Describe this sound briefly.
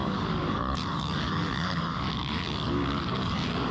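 Race quads, Yamaha YFZ450Rs with single-cylinder four-stroke engines, revving up and down over and over as they ride the motocross track.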